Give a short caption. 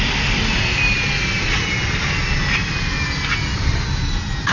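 A power tool runs with a loud, high-pitched noise.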